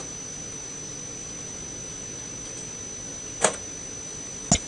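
A few isolated sharp clicks from a computer keyboard and mouse being worked, about three in all, the loudest near the end. Under them runs a faint steady high-pitched whine.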